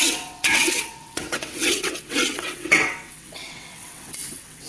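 A metal spatula scraping and stirring in a frying pan of hot oil and oyster sauce, in repeated strokes, with a light sizzle. A metallic ring sounds during the first second.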